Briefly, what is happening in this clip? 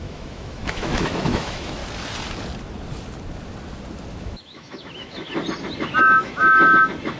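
A train running along the track with an even clickety-clack of wheels over the rails.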